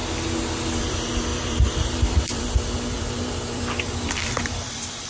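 Small brushed DC hobby motor spinning a plastic propeller, running off batteries as they drain: a faint steady hum. A few light clicks, the sharpest about halfway through.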